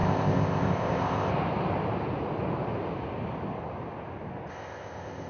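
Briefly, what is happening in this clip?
Boeing C-17 Globemaster III's four Pratt & Whitney F117 turbofans, first running with a steady whine while the aircraft moves on the dirt strip.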